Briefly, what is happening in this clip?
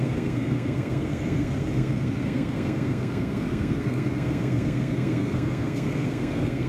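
Steady cabin noise inside a Boeing 737-800 airliner during its descent: the drone of the CFM56 jet engines and the rush of airflow, heavy and low, with a steady low hum.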